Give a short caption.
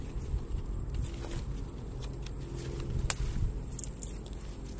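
Plant stems and leaves rustling and crackling as they are handled, with scattered sharp clicks of shoots being snapped off by hand. A faint steady low hum runs underneath.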